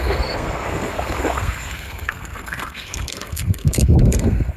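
Shallow lake water splashing and sloshing around a hand as it scoops small pebbles off the stony bottom, with sharp clicks of stones knocking together in the second half. Before that, softer steps and shore noise on a pebbly sand beach.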